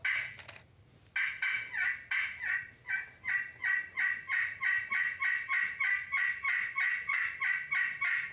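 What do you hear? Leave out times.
Friction turkey call played as a hen assembly call: a long run of rapid, evenly spaced hen yelps.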